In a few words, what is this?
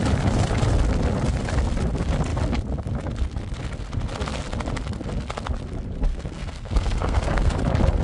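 wind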